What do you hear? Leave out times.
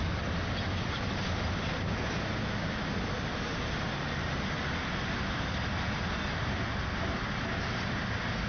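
Heavy diesel machinery running steadily with a deep engine rumble.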